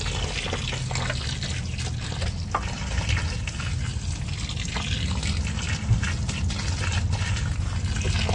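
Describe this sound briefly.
Water pouring from a watering can's spout onto loose soil and splashing into a growing puddle in a planting hole. This is the generous watering-in given to a freshly planted grapevine.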